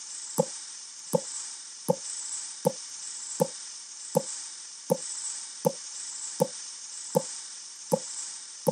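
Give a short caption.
Simulated blood-pressure cuff deflating: a faint steady hiss of air from the release valve.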